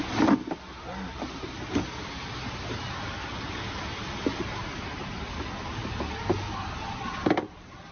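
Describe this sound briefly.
Hands handling a plastic rear car bumper and its lamp fittings, giving about five scattered knocks and clicks over a steady background hum.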